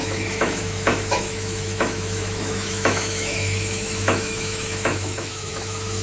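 A metal spoon clicking and scraping on a paratha on a hot tawa as oil is spread over it, about a tap every half second to a second, over a faint steady sizzle.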